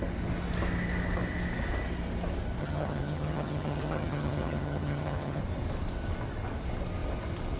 Xinpu Station, Banqiao District - walking into the MRT station
walking into the MRT station
Please turn up the volume a little. Binaural recordings, Sony PCM D100+ Soundman OKM II